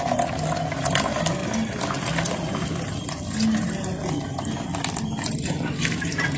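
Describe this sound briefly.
Tap water running onto a green mango held in a hand and splashing into a stainless steel bowl as the mango is rinsed.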